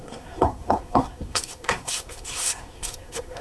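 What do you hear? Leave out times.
Knuckles rapping on wooden interior panels of a boat cabin.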